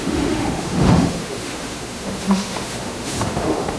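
Steady rumbling, hissing background noise with a few soft knocks and rustles, and a brief swell about a second in.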